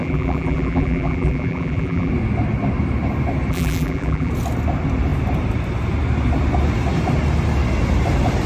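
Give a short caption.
Frecciarossa high-speed electric train running over a masonry railway viaduct: a steady rumble of wheels on rail.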